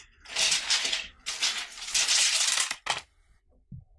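Rustling and rattling handling noise in two stretches as a fiberglass insulation batt is pressed down and a tape measure is reeled back in, ending in one sharp click about three seconds in.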